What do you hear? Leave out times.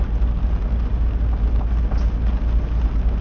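A car driving in heavy rain: an even hiss of rain over a deep, steady rumble from the car and road.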